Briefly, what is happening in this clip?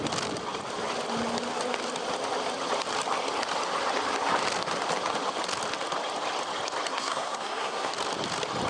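Fairmont rail speeder rolling along the track: steady wheel-on-rail noise with the motor running, broken by frequent sharp clicks and clatter.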